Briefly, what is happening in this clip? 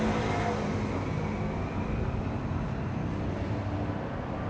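Light road traffic.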